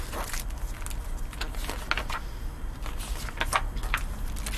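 Pages and cover of a picture book being handled and turned: several short, separate paper rustles and soft taps over a steady low room hum.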